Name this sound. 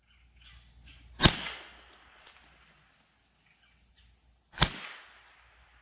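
gunshot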